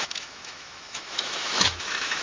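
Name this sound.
tent fabric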